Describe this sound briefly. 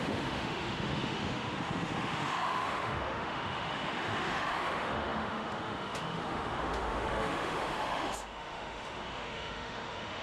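Jet engines of a British Airways Boeing 777 running at taxi power: a steady rushing noise with a thin, constant high whine.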